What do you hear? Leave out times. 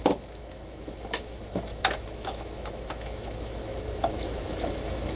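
Hands working heavy battery cables and wiring into an outboard motor's lower cowling: scattered light clicks and knocks as cables and parts are handled.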